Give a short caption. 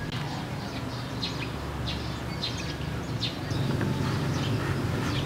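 Birds chirping, short calls scattered throughout, over a low steady hum.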